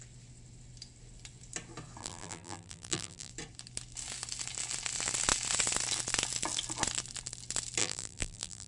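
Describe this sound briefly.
Hot olive oil sizzling and crackling in a small frying pan around two small lizards (brown anoles) being pan-fried.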